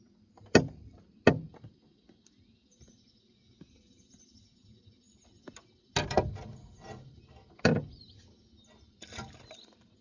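A handful of sharp knocks and thumps from handling a fishing rod, line and a just-caught bream in a small boat, the loudest cluster about five and a half seconds in. Faint bird chirps can be heard behind.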